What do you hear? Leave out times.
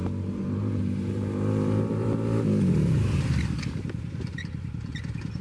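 Motorcycle engine accelerating.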